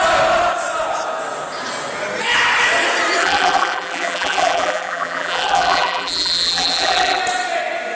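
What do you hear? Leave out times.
Spectators and coaches shouting and yelling at the wrestlers, echoing in a gymnasium, with a few thuds on the mat.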